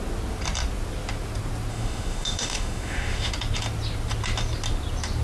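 Small metal clicks and taps, in scattered clusters, as a multi-tool blade's metal mount is fitted onto an oscillating multi-tool's head by hand, over a low steady hum.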